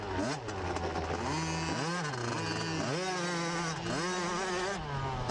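Motocross bike engine heard from on board, revving up and dropping back in quick rises of pitch, with steadier stretches of running in between.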